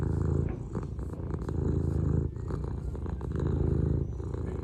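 A cat purring close to the microphone while being stroked, a steady low rumble that rises and falls with each breath.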